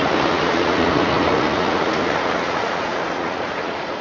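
Ocean waves washing in a steady rushing noise, slowly fading out.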